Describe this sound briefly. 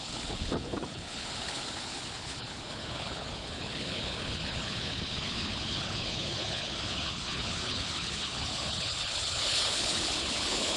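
Jet airliner on low final approach.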